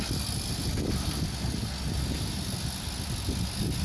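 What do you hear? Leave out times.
Diesel engines of heavy equipment running, with a Komatsu hydraulic excavator working: an uneven low rumble.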